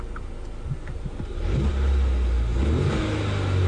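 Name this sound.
car engine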